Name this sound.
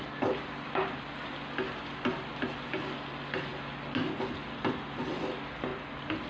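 frying pan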